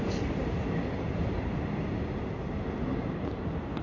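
Electric commuter train running on the rails with a steady low rumble.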